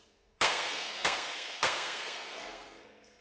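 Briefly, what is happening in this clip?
Handgun shots fired in three quick strings (three, three.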